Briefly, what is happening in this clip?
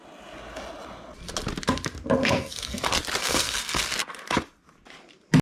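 Drone packaging handled by hand: plastic and paper wrappings tearing and crinkling, and cardboard box parts rustling and sliding, in several irregular stretches with a few sharp knocks.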